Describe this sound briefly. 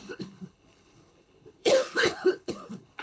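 A woman coughing after inhaling bong smoke.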